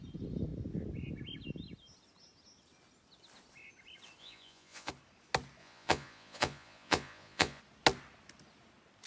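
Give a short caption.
Hatchet chopping a dead branch lying on the ground.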